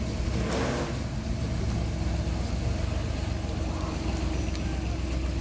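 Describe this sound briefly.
Engines of classic cars, a Chevrolet Chevelle SS muscle car and a 1950s Chevrolet pickup, idling with a steady low rumble as they roll slowly past.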